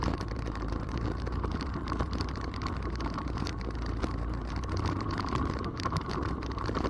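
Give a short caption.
ATV engine running steadily while riding over a rough, wet gravel trail, with a constant hum and many rattles and knocks from the ride.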